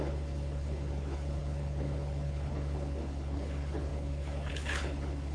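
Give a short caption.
A steady low hum, with a few brief scratchy rustles as a plastic comb and fingers work through dry, brittle natural hair.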